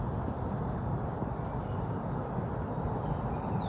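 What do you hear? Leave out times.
Outdoor summer ambience: insects keep up a steady, high, thin drone over a steady low background noise, and a few faint short bird chirps come and go.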